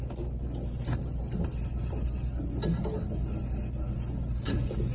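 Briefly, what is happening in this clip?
Irregular light clicks and taps of a metal utensil being worked at a kitchen counter, over a steady low hum.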